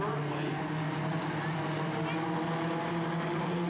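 Hornet-class dirt track race cars, small four-cylinder compacts, racing with their engines running steadily at a constant level.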